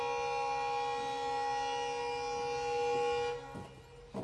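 Indian Railways locomotive horn sounding one long, steady blast that cuts off sharply about three and a half seconds in. A few short knocks follow.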